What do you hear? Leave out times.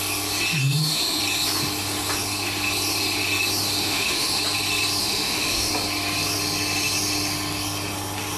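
Tormek wet grinder running with a steady low motor hum while a serrated knife blade is held against the turning grindstone, giving an even grinding hiss of steel on stone.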